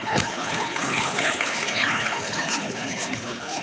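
Several voices at a football match calling out and talking over one another, with one sharp knock about half a second in.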